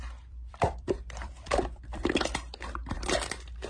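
Hands kneading, folding and squeezing soft yellow slime, giving irregular sticky pops and crackles.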